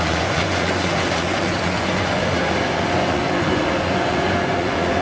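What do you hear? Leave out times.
Kubota DC-105X combine harvester running steadily as it harvests rice: a constant low engine drone under a dense mechanical din from its cutting and threshing machinery.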